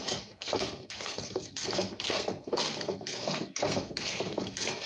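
Raw yam sticks being tossed and turned by hand in a plastic sieve basket: an irregular run of knocks and rustles, about two a second, as the pieces tumble against each other and the basket.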